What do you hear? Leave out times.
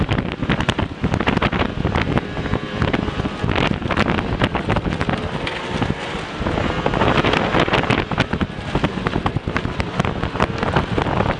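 Racing snowmobile engine running hard, its pitch rising and falling as the throttle changes, with constant knocking and clattering from the sled and track working over a bare, bumpy dirt trail with little snow. Wind buffets the helmet-mounted microphone.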